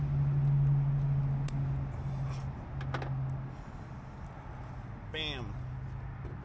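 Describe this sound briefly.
A vehicle engine running steadily.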